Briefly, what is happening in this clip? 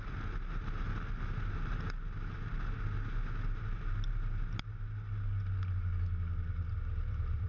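Car engine and exhaust heard from a camera mounted on the car's body, running at steady low revs as the car rolls along.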